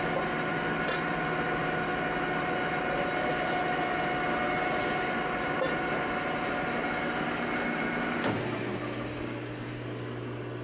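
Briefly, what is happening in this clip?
Emco V13 lathe running with a steady machine whine while a flex hone is worked in and out of the oiled bore of a spinning steel die, giving two stretches of hissing scrub and a few sharp clicks.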